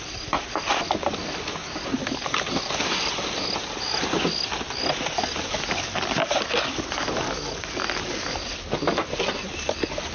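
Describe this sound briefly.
Plastic takeaway containers and lids clattering and clicking as they are handled, filled and set on a metal tray.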